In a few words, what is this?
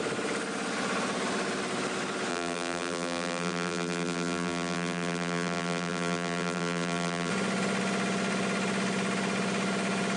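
generator engine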